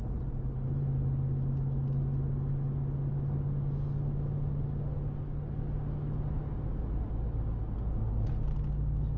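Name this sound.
pickup truck engine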